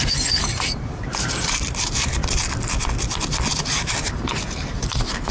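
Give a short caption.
Small brass wire brush scrubbing the solvent-wet metal turret of a Hardinge HC chucker lathe: a quick, irregular run of short scratchy strokes.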